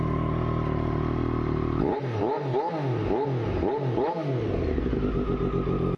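Triumph Street Triple's inline three-cylinder engine idling steadily through an aftermarket slip-on silencer. From about two seconds in, it is revved in a quick series of throttle blips, each rising and falling back, then it settles to idle again. The sound cuts off suddenly near the end.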